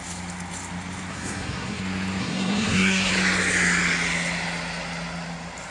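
A motor vehicle going by: a steady engine hum with a swell of engine and tyre noise that peaks about two and a half seconds in and then fades, the hum dropping away about five and a half seconds in.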